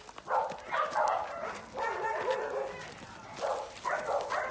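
A young dog making short, repeated yips and whines, with steps on gravel.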